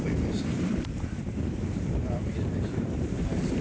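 Wind buffeting the camera microphone, a loud, steady low rumble, with a faint voice breaking through briefly a couple of times and a single sharp click about half a second in.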